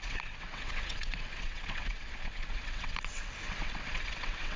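Mountain bike running fast down a rough downhill trail: steady wind rush on a GoPro microphone, broken by sharp clicks and knocks of the bike over the ground.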